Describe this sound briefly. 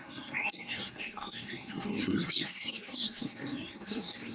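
Many small songbirds chirping at once.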